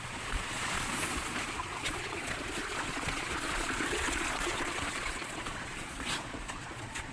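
A large bundle of cut banana leaves rustling as it is carried, with footsteps crunching on dry leaf litter. The rustle swells in the middle and eases off near the end.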